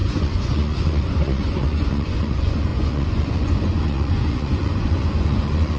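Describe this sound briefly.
A freight train's cars rolling past, a steady low rumble of steel wheels on the rails as tank cars, covered hoppers and autoracks go by.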